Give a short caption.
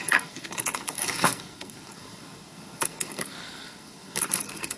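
Irregular metallic clicks and clinks in clusters.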